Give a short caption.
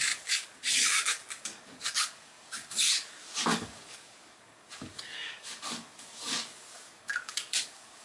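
Pen scratching on vinyl sheeting as it traces round the edge of a hardboard panel template, in short separate strokes.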